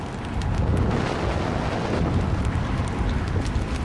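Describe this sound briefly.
Large hail, golf-ball size, pelting down in a supercell storm: a dense hiss of falling ice and water broken by many sharp clicks of single stones striking hard surfaces, with wind buffeting the microphone.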